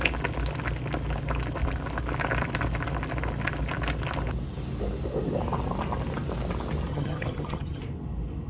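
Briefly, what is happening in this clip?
Broth bubbling in a pot on the stove, across three cut-together shots.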